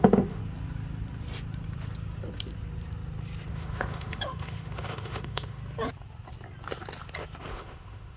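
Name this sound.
engine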